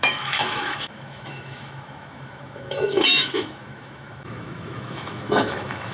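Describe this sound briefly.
Kitchen sounds of breakfast being made.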